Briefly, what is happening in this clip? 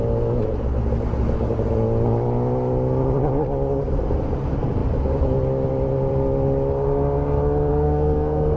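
Kawasaki ZX-10R superbike's inline-four engine heard from the rider's seat under way.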